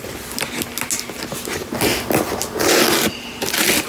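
A mailed package being torn open by hand: crinkling and ripping of the packaging, with a few sharp clicks early on and several short tearing rips in the second half.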